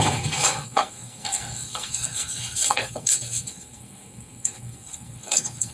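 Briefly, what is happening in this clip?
Kitchen handling noises.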